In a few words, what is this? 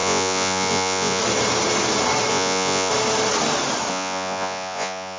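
vacuum cleaner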